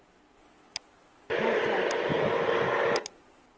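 A single click about a second in, then a loud burst of static-like hiss, with a faint voice under it, that switches on abruptly and cuts off sharply after under two seconds, like a call participant's microphone opening on a noisy line.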